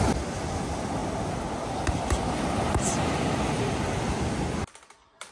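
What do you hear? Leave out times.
Waves washing on a beach, a steady rushing noise.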